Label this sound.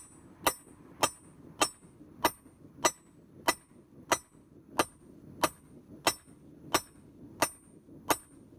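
hammer on anvil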